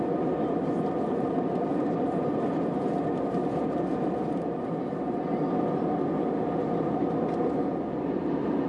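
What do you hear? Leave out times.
Airliner cabin noise from inside an Airbus A320-214 in flight: the steady drone of its CFM56-5B engines and rushing air.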